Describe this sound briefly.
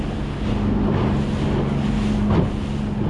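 Outboard engine of a Highfield Sport 390 RIB running under throttle.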